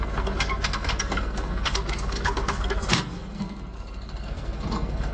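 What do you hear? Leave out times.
John Deere 820 tractor engine running.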